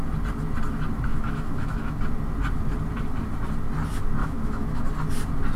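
Sharpie felt-tip marker writing on paper: a run of short, irregular scratches and squeaks as the letters are stroked out.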